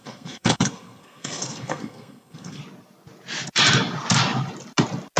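Computer keyboard keys pressed in short irregular runs, with a few sharper clicks, as text is deleted with backspace.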